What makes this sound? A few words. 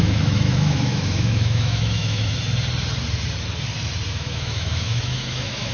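spray can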